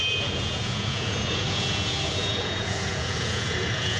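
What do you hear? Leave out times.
Dry pigeon-feed grains (maize, peas and wheat) rustling as a hand stirs through the pile, over a steady background rumble.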